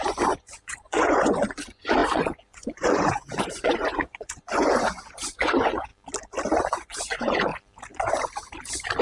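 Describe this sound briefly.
Kayak paddle strokes.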